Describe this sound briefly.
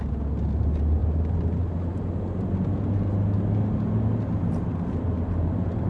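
Engine and road noise inside a Mini hatchback's cabin while driving.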